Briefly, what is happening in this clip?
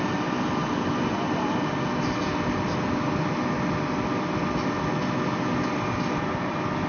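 Truck-mounted concrete boom pump's engine running steadily at constant speed while the boom is worked, with a few faint clicks.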